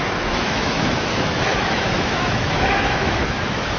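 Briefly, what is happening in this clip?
Steady, reverberant wash of splashing water from a field of swimmers racing butterfly in an indoor competition pool, with faint shouting voices around the deck now and then.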